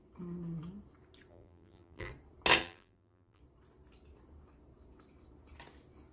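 A metal fork set down on a wooden cutting board: a light tap, then a sharp clatter with a brief metallic ring. Just before it, a short closed-mouth hum from the person eating.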